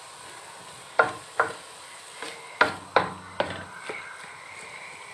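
Wooden spatula knocking and scraping against a wok while stirring strips of jicama in a little broth: about six sharp taps between a half and three and a half seconds in, over a faint sizzle.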